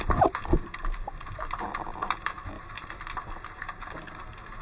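Underwater noise heard through a GoPro's waterproof housing: a scatter of small clicks and knocks over a low steady hiss, with one louder thump about half a second in.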